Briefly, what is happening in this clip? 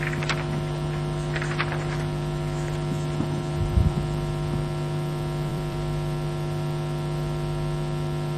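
Steady electrical mains hum with a stack of overtones on the recording.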